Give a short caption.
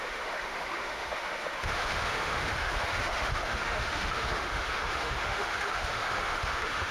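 A shallow stream running over stones and logs.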